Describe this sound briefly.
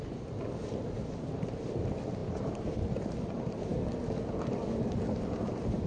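Low, uneven rumbling of handling noise on a phone microphone as the phone is carried and swung about, with a few faint ticks.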